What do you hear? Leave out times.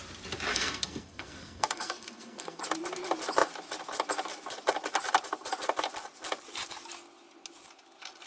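Hand ratchet clicking in quick runs, with metal tool clatter, as a 13 mm anti-roll bar mount bolt under a BMW E46 is undone.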